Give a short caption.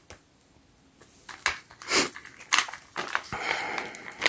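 Clear plastic coin-album sheets being handled and turned in a ring binder, crinkling and rustling, with light clicks.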